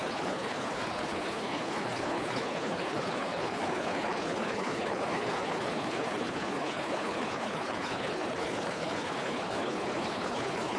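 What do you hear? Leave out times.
Ocean surf breaking on a sandy beach: a steady, even rush of waves with no single wave standing out.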